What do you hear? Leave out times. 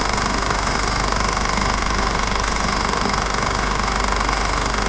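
Steady whir and hum of a film projector running, with no soundtrack on the film.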